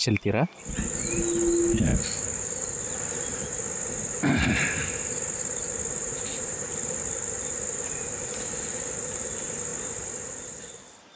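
Night insects chirring in one steady, high-pitched drone that fades out near the end. A short voice sound breaks in about four and a half seconds in.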